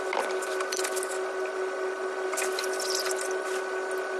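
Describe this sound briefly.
Wet glaze dripping off a freshly dipped tumbler held upside down in dipping tongs over the glaze bucket: faint soft drips and handling noises.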